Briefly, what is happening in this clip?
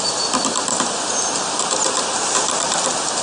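Eurasian blue tit pecking at peanuts through a mesh feeder net: faint quick taps and clicks in irregular bursts.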